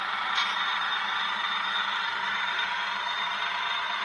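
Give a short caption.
HO scale model trains running on a layout: small electric motors whining with wheels clattering on the track, the whine slowly shifting in pitch.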